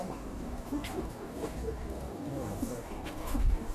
berlin, herzbergstraße: dong xuan center, halle - the city, the country & me: dong xuan center, hall 1
soundwalk through hall 1 of the dong xuan center, a vietnamese indoor market with hundreds of shops where you will find everything and anything (food, clothes, shoes, electrical appliance, toys, videos, hairdressers, betting offices, nail and beauty studios, restaurants etc.)
the city, the country & me: march 6, 2011
Berlin, Deutschland, 6 March 2011, 15:47